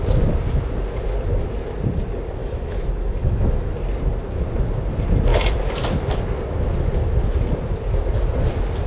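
Steady low rumble of a bicycle rolling on a smooth cycle path, heard through a handlebar-mounted camera, with a short spell of sharp rattling about five and a half seconds in.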